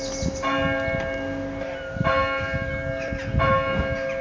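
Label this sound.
church bell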